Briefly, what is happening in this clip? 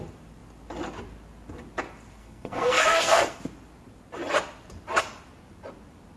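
Scattered faint knocks and rubbing from handling painting tools and supplies.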